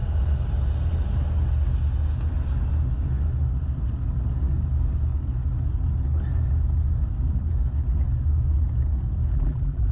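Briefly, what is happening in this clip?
Steady low rumble of wind and road noise on a moving action camera.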